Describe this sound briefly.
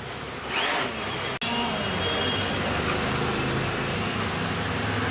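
Road traffic noise: motor vehicle engines running steadily.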